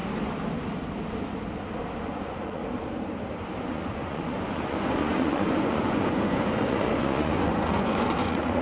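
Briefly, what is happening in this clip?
Jet noise from an F-22 Raptor's twin Pratt & Whitney F119 turbofan engines as the fighter manoeuvres in a flying display.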